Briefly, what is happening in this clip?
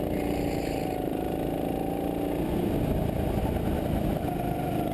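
Go-kart engine running hard, heard from the kart itself, its pitch rising and falling over and over as the throttle is opened on the straights and lifted for the corners.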